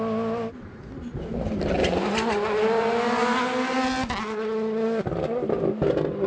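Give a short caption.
Rally cars going by one after another on a tarmac stage, their engines revving hard, rising and falling in pitch through gear changes and lifts into corners.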